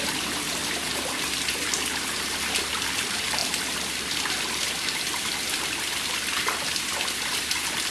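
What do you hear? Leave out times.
A thin waterfall trickling and splashing down a rock face into a shallow pool: a steady patter of falling water with many small drips.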